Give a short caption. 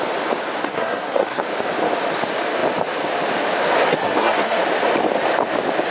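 Electric suburban train running at speed, heard from inside a carriage: a steady rumble of wheels on rails, with a few sharp clicks as the wheels cross rail joints.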